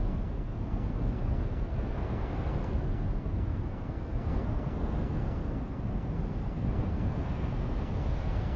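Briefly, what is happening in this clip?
Storm surf churning and breaking against shore rocks, with strong wind buffeting the microphone in a steady, loud, low rumble.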